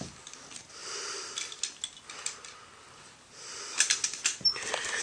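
Soft breathing close to the microphone, two breaths, with a few light clicks near the end.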